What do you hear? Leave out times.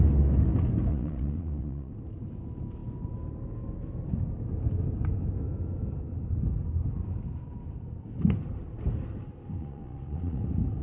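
Car driving slowly over a muddy, rutted dirt track, heard from inside the cabin: a low engine and tyre rumble that swells and eases.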